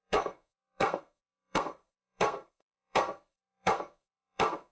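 A steady beat of sharp knocks, about one every 0.7 seconds and eight in all, each dying away quickly into dead silence.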